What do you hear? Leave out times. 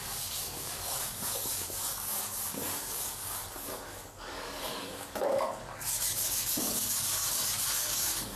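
Rapid hand scrubbing on a glazed ceramic squat-toilet pan and floor tiles, working a hard stain remover into the stains with quick back-and-forth rubbing strokes.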